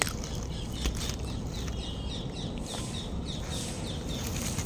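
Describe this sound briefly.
Star tortoise biting into cucumber.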